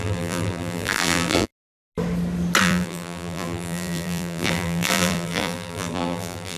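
Rusty iron lock parts are set down with metal tweezers on a clear plastic lid, giving a few separate sharp clacks of metal on plastic, spaced a second or more apart. A faint steady hum runs underneath.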